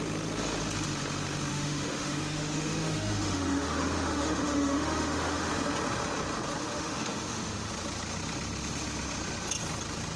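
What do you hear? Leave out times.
Off-road trial vehicle's engine running at low speed, heard from on board.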